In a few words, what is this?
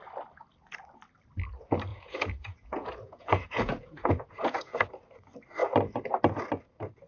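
kayak paddle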